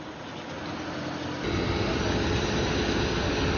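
Steady mechanical drone of an airport apron with aircraft and ground vehicles, slowly growing, then jumping louder about a second in with a steady low hum.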